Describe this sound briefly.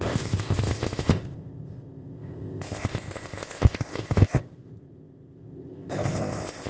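Stick welding arc crackling as the electrode burns on steel bar, in three runs.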